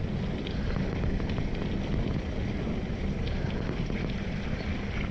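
Bicycle rolling over wet cobblestones: a steady low rumble with scattered clicks and rattles from the bike jolting over the stones.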